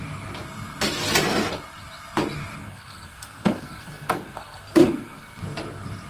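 A metal spoon scraping food off a ceramic plate and tapping against a steel cooking pot: a short scrape a little over half a second in, then a handful of separate sharp clinks, the strongest about four and a half seconds in.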